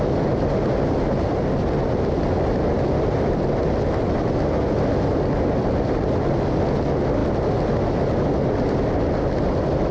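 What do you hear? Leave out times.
Motorcycle engine running steadily at cruising speed, its low engine note holding an even pitch under a dense rush of wind noise.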